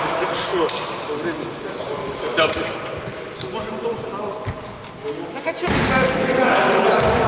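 A basketball bouncing on a gym floor while players talk and call out in a large sports hall. The voices get louder about six seconds in.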